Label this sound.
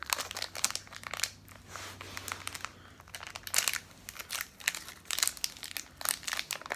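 candy wrapper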